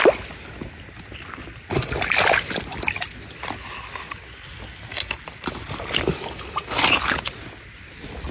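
Footsteps on wet, muddy gravel: irregular crunches and squelches a second or two apart.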